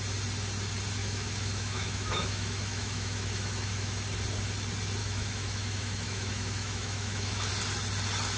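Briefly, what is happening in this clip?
Ground beef beginning to sizzle in a skillet as a utensil breaks up and stirs the raw meat in the pan, over a steady low hum.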